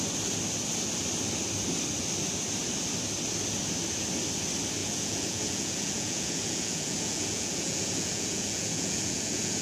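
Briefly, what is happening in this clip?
Water rushing steadily out of a concrete outflow into a lake: a constant rushing noise with a steady high hiss over it and no breaks.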